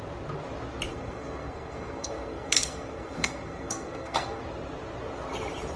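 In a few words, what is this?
bowl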